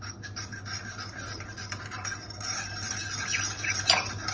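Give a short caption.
Steel spoon stirring and scraping in a ceramic bowl, mixing powdered food colour into thick sugar syrup.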